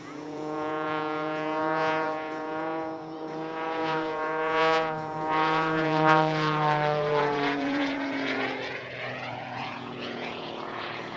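Extra 330SC aerobatic plane's propeller and six-cylinder Lycoming engine droning as it flies by: a steady buzzing tone that swells, then drops slightly in pitch and fades as it moves away.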